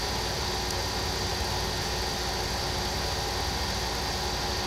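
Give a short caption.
A steady hum and hiss that holds even throughout, with a faint high steady tone riding over it.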